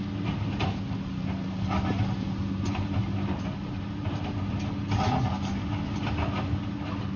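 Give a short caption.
Komatsu PC210LC hydraulic excavator's diesel engine running steadily under working load, with frequent irregular knocks and clatter as its bucket shoves and drops rock.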